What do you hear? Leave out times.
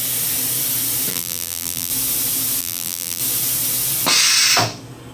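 Steady hiss of air.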